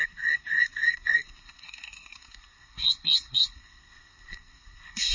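A person whistling to call hunting dogs: six quick rising whistle notes, then three higher rising notes about three seconds in. A brief rustle near the end.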